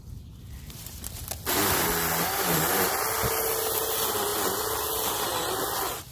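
A 21-volt cordless mini chainsaw starts suddenly about one and a half seconds in and runs for about four and a half seconds with a steady electric whine, its chain cutting through brush. It then stops abruptly.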